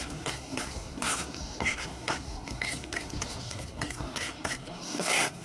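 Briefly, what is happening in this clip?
A wide-bladed knife chopping garlic with salt on a wooden chopping board: irregular sharp knocks of the blade on the wood, mixed with the blade scraping across the board.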